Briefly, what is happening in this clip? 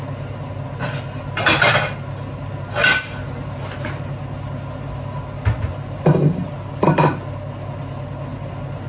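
Kitchen clatter: a metal baking tray and dishes being handled and set down, giving a handful of sharp clanks and knocks over a steady low hum.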